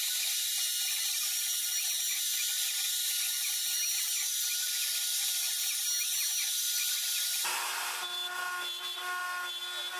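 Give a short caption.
CNC machine's router spindle milling a wood block, a steady motor whine with the bit's cutting noise.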